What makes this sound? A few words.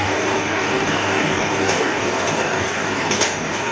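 lathe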